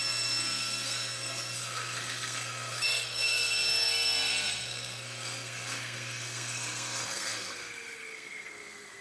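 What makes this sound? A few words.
table saw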